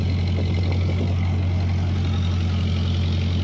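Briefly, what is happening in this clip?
Fishing boat's engine running at a steady idle, a constant low drone that does not change.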